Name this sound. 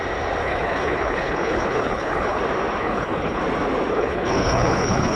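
jet engine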